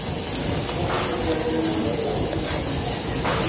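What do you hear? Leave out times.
Water with hibiscus flowers at a rolling boil in a steel pot on a gas stove: a steady bubbling hiss.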